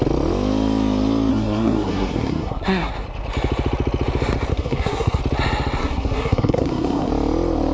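Dirt bike engine revving in two surges, with steadier running between and a brief clatter about three seconds in, as the bike struggles for grip and slides back on a steep, loose climb.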